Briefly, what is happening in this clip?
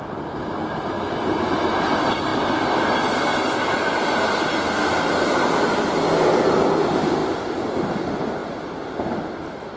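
An electric passenger train passing over a level crossing.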